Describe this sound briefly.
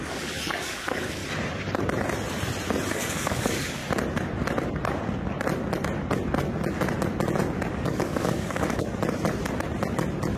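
A dense, continuous barrage of fireworks and firecrackers: rapid, irregular cracks and bangs that keep going almost without a break, with crowd voices underneath.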